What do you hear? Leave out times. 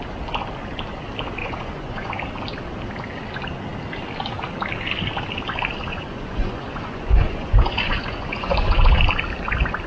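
Small waves lapping and splashing against shoreline rocks in a steady trickle.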